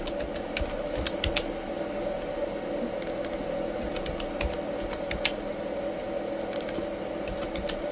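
Typing on a computer keyboard: sparse key clicks in short runs over a steady hum.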